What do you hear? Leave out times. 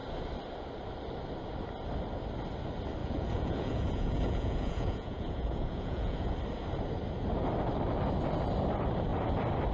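Sea surf washing over rock ledges, with wind buffeting the microphone.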